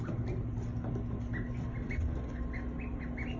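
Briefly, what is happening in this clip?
Ducklings peeping in many short, high calls while they peck at a cabbage leaf.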